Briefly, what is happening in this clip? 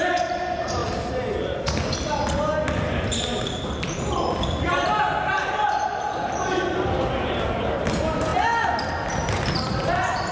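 A basketball bouncing on a hardwood gym floor during play, with players' voices throughout, all echoing in a large gym.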